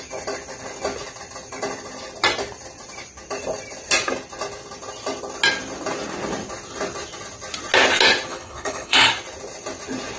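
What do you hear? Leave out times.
Metal spatula clinking and scraping against a stainless steel steamer tray as steamed momos are lifted out.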